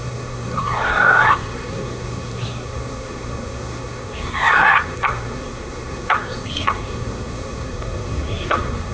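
Wild turkey calling: two gobbles, about a second in and again near the middle, then four or five short, sharp clucks spaced about a second apart.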